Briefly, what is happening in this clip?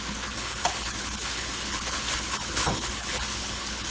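Sliced beef flank steak sizzling steadily in a hot wok as it is stir-fried.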